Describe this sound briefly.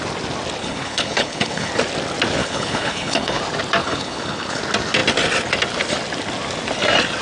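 Perforated metal ladle stirring rice and mutton in a large metal biryani pot: irregular clinks and knocks of the ladle against the pot over a steady background hiss.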